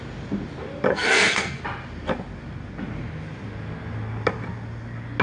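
Starter motor parts being handled and fitted together by hand: the field housing is slid over the armature, with a scraping rub about a second in and a few sharp knocks, the sharpest near the end.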